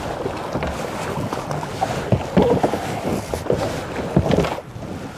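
Choppy water splashing and slapping around a small craft in waves, in irregular splashes over a steady wash of water noise.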